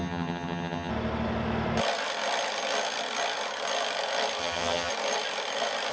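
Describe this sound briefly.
Skid steer loader's engine running steadily as it carries a log.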